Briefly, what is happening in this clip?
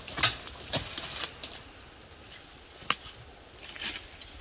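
Horses on dry, drought-parched pasture: faint, scattered crackles and snaps at irregular intervals.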